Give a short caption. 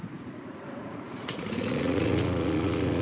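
Walk-behind gas lawn mower pull-started.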